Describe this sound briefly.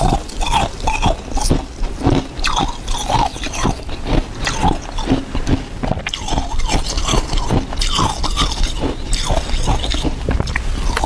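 Ice being bitten and chewed close to the microphone: a dense, continuous run of crisp crunches and crackles.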